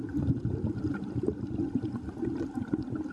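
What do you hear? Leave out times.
Scuba diver breathing through a regulator underwater.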